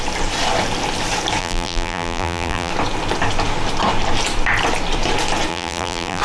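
Black spatula stirring a thick tomato-onion gravy with green peas in a non-stick kadhai, the gravy sizzling as it simmers. A couple of sharper knocks of the spatula against the pan come about four and four and a half seconds in.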